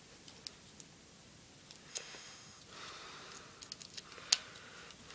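Handling noises: a few sharp clicks and light rustling as a small portable speaker and its cables are picked up and moved, with one louder click near the end.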